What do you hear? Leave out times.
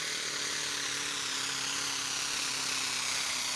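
Scania 142H pulling truck's diesel engine at full throttle, dragging a weight sled, with a high whine that falls slowly in pitch.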